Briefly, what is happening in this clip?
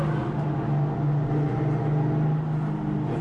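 Simulated engine sound piped through a speaker behind the seat of an electric go-kart, its pitch rising and falling with the throttle.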